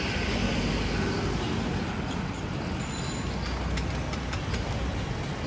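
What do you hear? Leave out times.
City street traffic noise: a steady mix of passing vehicles' engines and tyres, with a couple of brief high-pitched tones.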